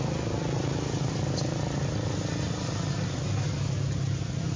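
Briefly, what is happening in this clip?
Steady low motor rumble, like vehicle engines running at a distance.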